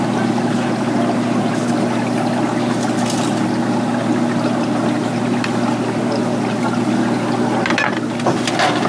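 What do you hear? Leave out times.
Steady machine hum with a hiss underneath, and a knife knocking on a plastic cutting board.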